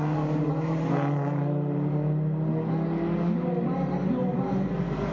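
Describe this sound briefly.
Toyota Corolla Altis one-make race cars' engines running as the cars come through a corner one after another: a loud, continuous engine drone whose pitch slowly shifts.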